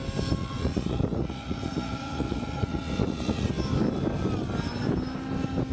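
Nitro glow engine and rotors of a Thunder Tiger Raptor 90 G4 RC helicopter running in flight, its whine shifting in pitch a couple of times as it manoeuvres.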